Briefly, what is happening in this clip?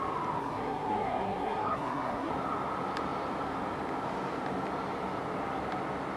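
Emergency vehicle sirens from a responding fire engine and ambulance. Slow rising-and-falling wails switch to a steady held tone.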